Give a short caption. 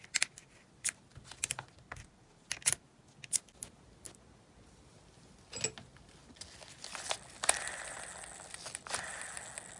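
Small metal drill-gearbox parts clicking as they are handled and pulled apart.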